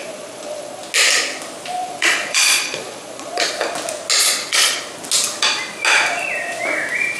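Metal spoon scraping cake batter out of a glass mixing bowl, tapping against the glass about ten times at uneven intervals, some taps leaving a brief ringing tone.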